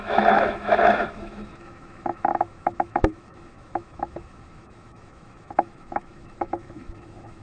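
Underwater sound picked up by the diver's camera: a muffled rushing burst at the start, then faint hiss with scattered sharp clicks and knocks, the sharpest about three seconds in.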